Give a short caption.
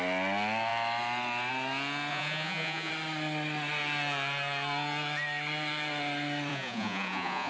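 Small engine of a youth ATV running at high revs as it is ridden in circles on dirt.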